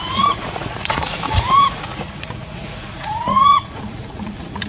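Infant long-tailed macaque giving about four short, rising, whistly coo calls, a second or more apart.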